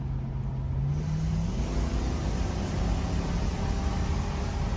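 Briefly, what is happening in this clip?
1957 Plymouth's 301 cubic-inch polyspherical ("poly") V8, heard from inside the cabin, running steadily.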